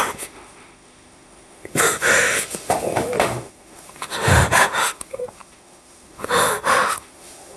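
A man crying: about five short, noisy breaths with quiet pauses between them.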